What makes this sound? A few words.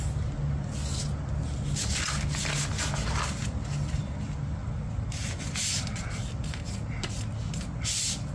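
paper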